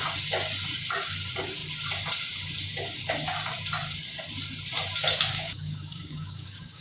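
Sliced onions sizzling in hot oil in an enamel pot, stirred with a steel ladle that scrapes and knocks against the pot. The sizzle drops off abruptly about five and a half seconds in.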